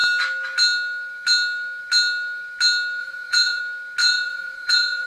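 A bell struck about eight times at an even pace, a little under one and a half strikes a second, each ring dying away before the next: a departure-bell signal sounding as the model steam train starts up.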